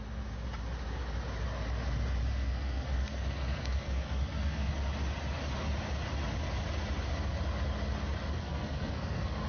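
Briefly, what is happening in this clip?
Nathan K5LA multi-chime air horn on a GE Dash 9 locomotive sounding three blasts, long, short, long, for a grade crossing, with the crossing bell dinging in the gaps.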